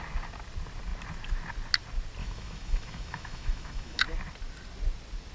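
Fishing rod and spinning reel being handled in a small boat: two sharp clicks, about two and a half and nearly four and a half seconds in, over a low, uneven rumble.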